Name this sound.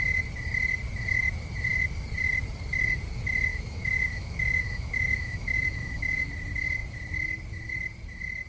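chirping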